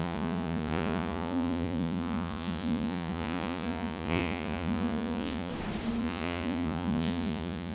Title: 202007051434 Fukuda Art Museum, 2F Gallery
Date: 202007051434
Recorder: Zoom F1
Microphone: Luhd PM-01Binaural
Technique: Binaural Stereo
Location: Saga-Arashiyama, Kyoto, Japan
GPS: 35.013843, 135.676228
Content: binaural, stereo, japan, arashiyama, kansai, kyoto, people, museum, fukuda, art, gallery, 2020, summer, second floor